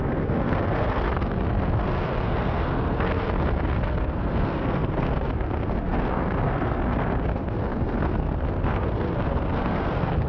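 Wind rushing over a GoPro's microphone on a hang glider in flight: a steady, loud rush of airflow, heaviest in a low rumble.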